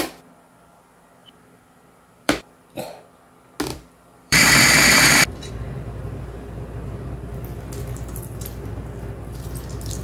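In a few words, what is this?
food processor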